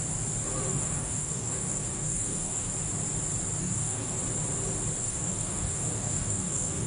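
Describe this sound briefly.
Steady, high-pitched insect chorus.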